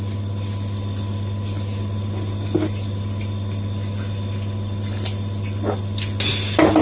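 Steady low hum with a few faint clicks, then near the end two sharp knocks close together: a glass being set down on the table.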